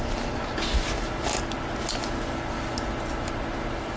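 Clear plastic bag around a folded baseball jersey crinkling in a few brief, faint rustles as it is handled, with a soft bump just after the start.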